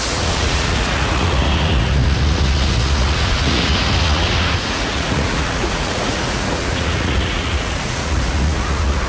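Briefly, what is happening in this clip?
Rushing, churning water with a deep low rumble, as of a torrent or flood surge.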